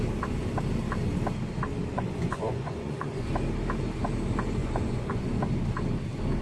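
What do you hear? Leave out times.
Diesel engine of a loaded brick-delivery lorry running at low revs as it creeps along.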